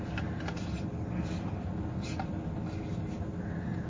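Pokémon trading cards being handled and slid past one another in the hand: faint scratchy slides and a few soft clicks, over a steady low hum.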